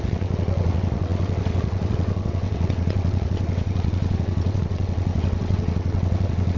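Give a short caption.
Small engine of a ridable 1/8-scale F7A-outline locomotive running steadily as it pulls the train.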